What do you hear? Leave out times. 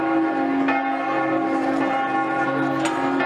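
The church bells of St Mark's Campanile ringing a full peal, several bells struck over and over so that their tones overlap into one continuous, loud ringing.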